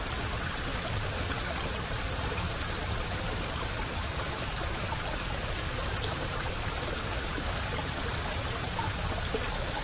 Zhonggua Rd., Puli Township, 南投縣 - Small brook
Small brook
Binaural recordings
Sony PCM D100+ Soundman OKM II